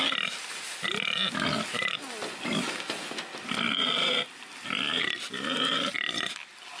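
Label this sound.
pig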